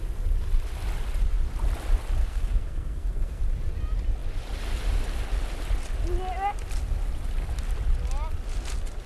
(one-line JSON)
{"title": "Ringstead Bay, Dorchester, Dorset - Sounds of the shore", "date": "2015-08-21 15:15:00", "description": "Children from Dorset Beach School recording and talking about the sounds of the waves landing on the shore at Ringstead Bay.\nDorset Beach School is part of Dorset Forest School.\nSounds in Nature workshop run by Gabrielle Fry. Recorded using an H4N Zoom recorder.", "latitude": "50.63", "longitude": "-2.36", "timezone": "Europe/London"}